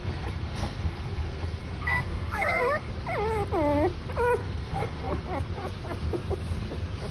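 Young puppy whimpering: a run of five or six high whines between about one and a half and four and a half seconds in, several falling in pitch, with fainter short squeaks before and after.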